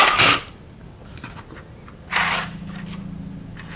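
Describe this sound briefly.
Plastic building bricks from a knockoff LEGO-style spaceship kit being handled: scattered sharp clicks as pieces knock or snap together, and longer stretches of rattling among loose pieces.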